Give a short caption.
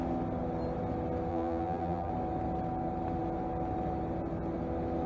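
Self-propelled forage harvester chopping haylage, with the semi truck being loaded beside it, running close by: a loud, steady machine drone with several steady tones.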